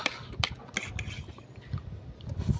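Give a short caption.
A person eating instant noodles with a metal fork: scattered sharp clicks and scrapes of the fork against the plate, with chewing and slurping.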